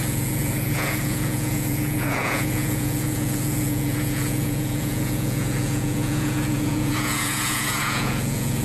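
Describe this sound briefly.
Truck-mounted carpet-cleaning unit running with a steady hum, while the hand-held upholstery extraction tool draws hissing suction across microfiber fabric in strokes.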